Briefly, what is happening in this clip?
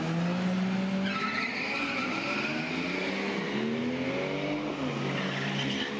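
Toyota Supra doing a burnout: the engine is held at high revs while the rear tyres spin.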